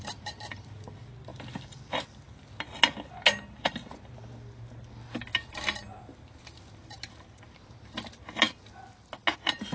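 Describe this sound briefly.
Ratchet of a torque wrench clicking in irregular runs as the outboard's propeller nut is tightened, with metal tool clinks against the nut.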